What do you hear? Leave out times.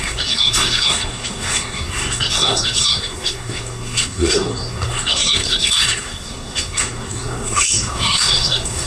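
Pet budgerigars warbling and chattering in quick runs of high chirpy notes, with scattered sharp clicks and brief wing flutters.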